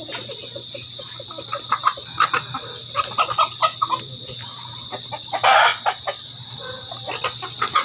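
Chickens clucking and squawking as they are grabbed by hand inside a wire-mesh cage, in short irregular bursts, with a loud flurry about five and a half seconds in and another cluster near the end. A steady high-pitched drone runs underneath.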